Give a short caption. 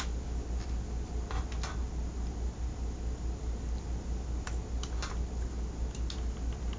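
Scattered small clicks and taps of plastic and metal parts being handled while a DVD player is taken apart.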